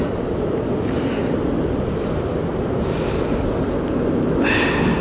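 Steady low rumble of ocean surf and wind on the microphone at the beach, with a few short breaths close to the microphone.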